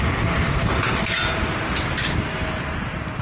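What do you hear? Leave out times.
Workshop room noise.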